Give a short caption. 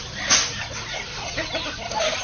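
Chickens clucking in a mixed flock of chickens and Muscovy ducks.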